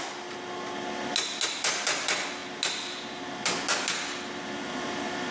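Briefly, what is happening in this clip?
Hammer tapping a tack-welded sheet-steel butt seam against a hand-held dolly, planishing out heat distortion from the welding. The taps are sharp and light, in quick runs of two to six with short pauses between.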